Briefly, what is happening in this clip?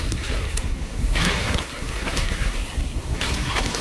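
Wind buffeting an action camera's microphone on a fast mountain-bike descent, a heavy steady rumble, with tyres crunching over loose dirt and short rattles and clatters from the bike over bumps.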